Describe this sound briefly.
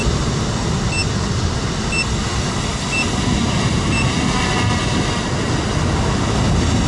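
Steady wind buffeting the microphone over ocean surf.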